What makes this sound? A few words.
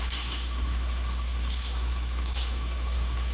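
computer keyboard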